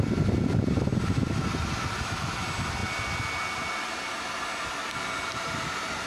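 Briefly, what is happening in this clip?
Electric ducted fans of a Freewing F-4 Phantom II RC jet model running steadily, a whirring rush with a thin steady whine.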